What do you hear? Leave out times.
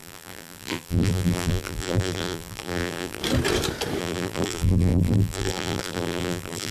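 1890 Millers Falls hand-cranked breast drill turning, its gears clicking and the bit grinding into a block of wood in uneven spurts.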